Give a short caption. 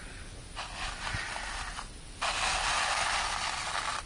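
Fingers brushing and spreading fine shredded cereal crumbs over a plastic LEGO baseplate: a faint gritty scraping rustle in two long strokes.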